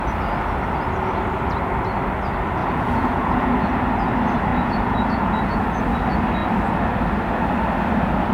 From the middle of the bridge, Strakonická, Velká Chuchle-Barrandov, Czechia - From the middle of the bridge
As well as a singletrack railway line there is a public footpath across this bridge. From here there are fantastic views of the river Vltava and the extraordinary, transport dominated, soundscape is extremely loud. The spectacular valley geography concentrates all the major transport systems – road, rail and tram – into this one bottleneck so they all run close to and parallel with the river. The roads are continuously busy creating a constant roar of traffic that fills the valley with sound. It seems even louder high up, as on this bridge or from the surrounding hillsides. In fact, when standing mid bridge one hears almost nothing but the immersive traffic, except when planes thunder directly above to land at Prague airport or when occasional trains power past only two meters from your ears. The contrast between the expansive views and the overwhelming soundscape is extreme.
In former times Braník Bridge was known as the Bridge of the Intelligentsia.